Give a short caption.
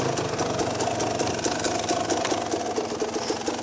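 Dirt bike engine putting along at low revs with even firing pulses.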